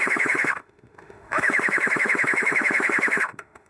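An airsoft rifle, the player's G4-A1, firing two bursts on full auto. The first burst cuts off just under a second in, and the second lasts about two seconds, each a rapid even clatter of roughly a dozen or more shots a second.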